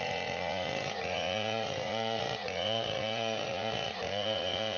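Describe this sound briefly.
Two-stroke Stihl chainsaw cutting through a mahogany log, its engine pitch wavering as the chain bites under load.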